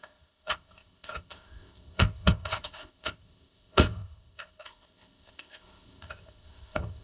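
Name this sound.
hammer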